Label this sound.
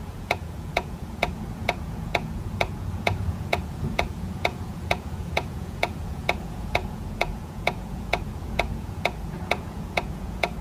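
solar dancing toy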